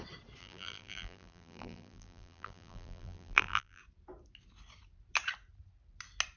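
Metal spoon scooping shepherd's pie out of a ceramic ramekin: soft scraping at first, then several sharp clinks of the spoon against the dish in the second half.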